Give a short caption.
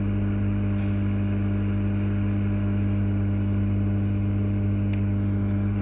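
Hot air rework gun blowing on an engine control unit's circuit board to desolder its MOSFETs: a steady motor hum with air hiss.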